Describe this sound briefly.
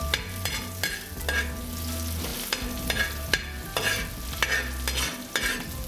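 Metal spoon scraping and knocking against a metal wok in repeated, irregular strokes while sliced ginger, garlic and green chillies fry in hot coconut oil, under a steady sizzle.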